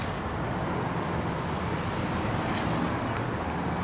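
Steady low rumble of motor-vehicle noise.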